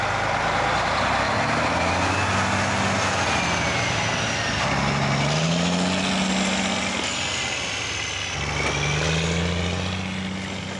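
Freightliner tandem-axle truck tractor's diesel engine pulling away and accelerating, its pitch climbing three times with drops between as it shifts up through the gears.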